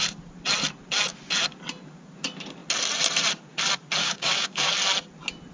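Ryobi cordless impact wrench hammering on a wheel's lug nuts in a dozen or so short bursts, the longest about two and a half seconds in, as it runs the nuts tight before they are finished with a torque wrench.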